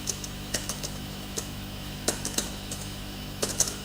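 Computer keyboard being typed: faint, irregular keystroke clicks in short runs, over a low steady hum.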